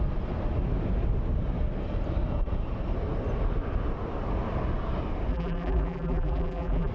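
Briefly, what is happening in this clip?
Airbus A220's Pratt & Whitney PW1500G geared turbofans at takeoff power: a loud, steady, deep rumble.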